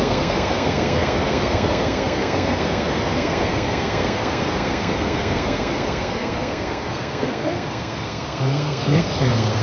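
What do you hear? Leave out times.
Mountain river rushing over and between large granite boulders in rapids.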